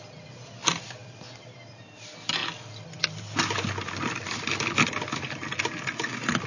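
Sizzix Big Shot die-cutting machine being hand-cranked, the die and embossing mat sandwich feeding through its rollers with a rapid, uneven clicking and rattling that starts about halfway through. Before that, a few light clicks from handling the plastic platform and die.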